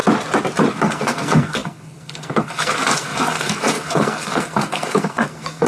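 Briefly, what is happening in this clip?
Spoon stirring beer enhancer into water, sloshing with rapid clicks and knocks against the vessel, stopping briefly a few times; the stirring is to break up clumps of enhancer.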